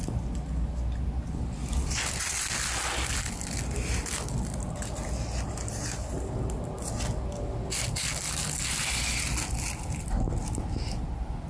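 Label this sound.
plastic wrap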